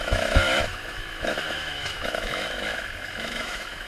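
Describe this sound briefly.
Off-road dirt bike engine running as it is ridden over rough trail, revs rising and falling, with repeated clatter and knocks from the bike jolting over the ground.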